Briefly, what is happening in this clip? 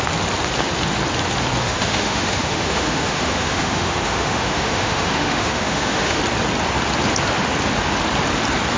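Steady rain falling and pattering on wet ground as an even hiss, with a few sharp clicks of drops.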